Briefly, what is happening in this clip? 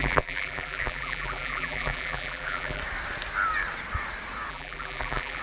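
Birds calling in the background, short faint chirps over a steady high hiss.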